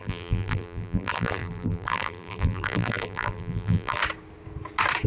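Typing on a computer keyboard: irregular keystrokes, with a brief pause about four seconds in.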